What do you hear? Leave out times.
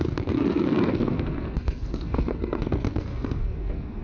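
Aerial fireworks in a rapid barrage: many shells bursting close together in a dense run of bangs and crackle.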